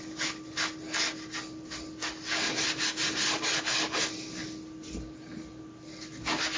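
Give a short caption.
A yellow sponge rubbed quickly back and forth over wooden slats, a rapid scrubbing in several bouts separated by short pauses.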